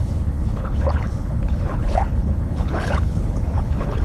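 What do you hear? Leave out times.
Wind rumbling steadily on the microphone over open bay water, with light lapping of small ripples and scattered faint short sounds.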